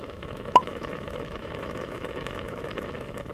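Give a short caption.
Curry simmering in a pot: a steady bubbling noise that starts and stops abruptly.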